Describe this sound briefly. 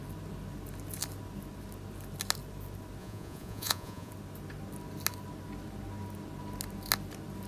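Tortoise biting and tearing fresh molokheiya (jute mallow) leaves.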